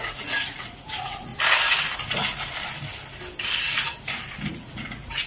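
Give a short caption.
Paper towel rustling in bursts, with light taps and crunches as crisp breaded fried chicken pieces are picked up and set down on a serving plate.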